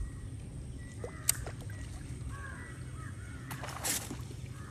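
A bird calling several times in short arched notes, over a steady low rumble, with a brief rush of noise about four seconds in.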